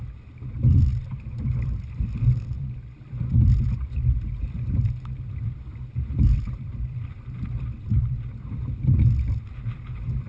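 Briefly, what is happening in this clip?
A Heritage 18 open-water sculling boat rowed at a steady stroke rate.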